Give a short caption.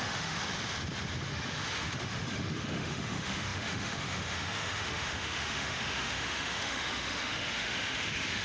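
Several vintage tractor engines running steadily as a line of tractors drives past, with wind buffeting the microphone.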